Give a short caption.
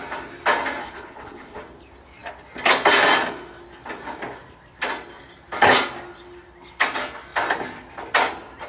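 Steel scaffolding frames and pipes clanking and clinking against each other, irregular sharp metal knocks that sometimes ring on briefly, as a frame section is hauled up on a rope and set onto the scaffold.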